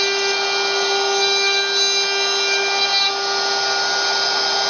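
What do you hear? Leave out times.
DeWALT DCW600 cordless compact router, mounted in a DNP612 plunge base, running at a steady high whine while its bit cuts into wood.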